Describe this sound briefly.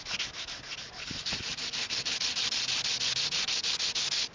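Hand wet-sanding of fiberglass gel coat with 150-grit wet/dry sandpaper on a sanding block: quick back-and-forth scraping strokes. This is the coarse first pass that levels cured gel-coat filler with the surrounding surface.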